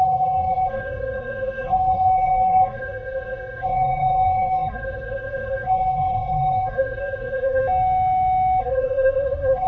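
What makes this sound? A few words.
siren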